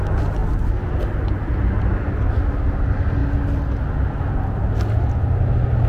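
Steady low hum of a running engine, its pitch rising slightly about four and a half seconds in, with a few faint clicks.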